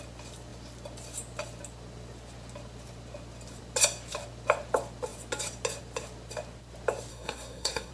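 Wooden chopsticks clicking against a stainless steel bowl while tossing boiled spinach. A few faint taps at first, then a run of sharp clicks, two or three a second, from about three and a half seconds in.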